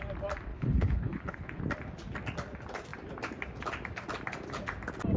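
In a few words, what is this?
ambience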